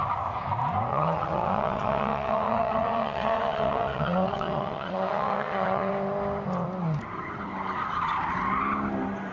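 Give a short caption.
Rally car engine at high revs, its pitch dropping and climbing again several times as the driver lifts off and shifts through corners. Tyres squeal and skid.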